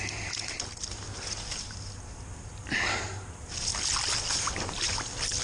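Slushy water sloshing and splashing in a hole in the ice as a small northern pike is slipped back down it, growing busier in the last couple of seconds.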